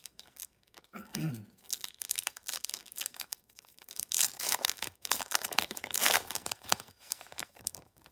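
Topps Prime football card pack wrapper being torn open and crinkled: a run of rustling and tearing that is loudest past the middle.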